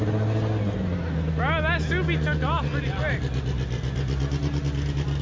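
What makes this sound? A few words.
race car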